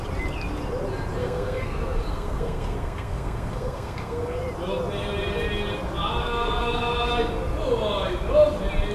Lamorinierestraat, Antwerp, Belgium - Pesach liturgy over Corona-crisis
Orthodox Jews singing the liturgy during the Corona-crisis, with 10 men spread over gardens and balconies.
11 April 2020, ~11:00